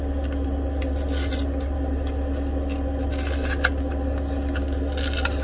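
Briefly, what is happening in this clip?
Plastic pry tool working around the edge of a Samsung Galaxy S23 Ultra's glued-down back glass, prying it free: faint scraping with a few small sharp clicks.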